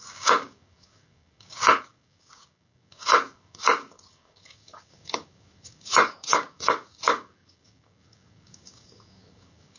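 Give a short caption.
Kitchen knife dicing apple on a cutting board: about a dozen separate chops, irregularly spaced, some coming in quick runs of two to four.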